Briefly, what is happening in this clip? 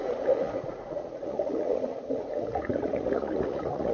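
Muffled underwater noise picked up through a camera's waterproof housing.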